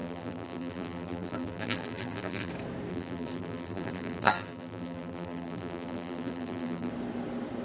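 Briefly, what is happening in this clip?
Steady low hum of the ferry's machinery and ventilation.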